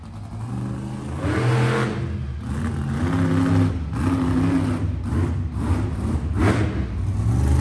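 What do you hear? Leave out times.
Monster truck engines revving hard in repeated bursts, the pitch rising and falling with each throttle blip.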